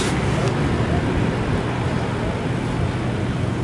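Steady hum of a vehicle engine idling close by, over constant outdoor traffic-like noise, with a brief hiss at the very start.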